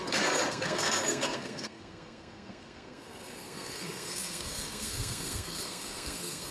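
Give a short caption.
Oxy-acetylene torch flame hissing steadily as it heats a rusted steel door hinge, expanding the metal so the rust lets go of the hinge pin.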